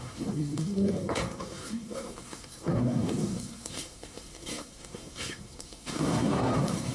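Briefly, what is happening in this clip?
Wood and charcoal fire crackling in a grill under skewers of meat, with scattered sharp pops over a soft sizzle.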